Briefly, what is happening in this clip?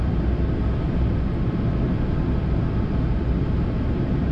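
Steady flight-deck noise of a Boeing 787-9 in flight on approach: an even rush of airflow with a low rumble and faint steady tones underneath.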